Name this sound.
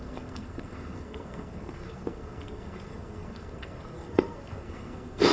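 breathing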